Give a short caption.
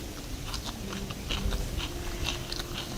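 A person chewing a mouthful of rice and curry, with many small irregular mouth clicks and smacks.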